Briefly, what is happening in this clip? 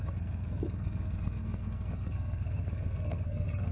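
1970 Chevrolet C10's 454 big-block V8 idling steadily.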